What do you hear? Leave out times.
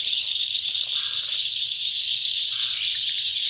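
Steady high-pitched chorus of insects.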